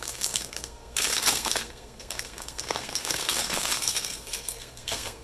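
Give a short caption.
Plastic parts bags crinkling and rustling as they are handled, faint and uneven.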